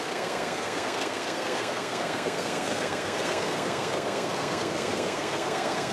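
Ocean surf breaking and washing over rocks close by: a loud, steady rush of churning water that swells up at the start and then holds.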